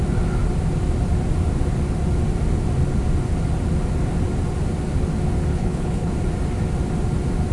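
Steady low hum of workshop room noise, like a ventilation or heating fan running, with no distinct events.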